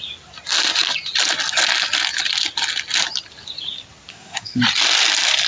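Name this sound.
plastic bag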